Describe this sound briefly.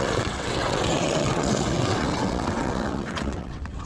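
Skateboard wheels rolling over a concrete skatepark bowl.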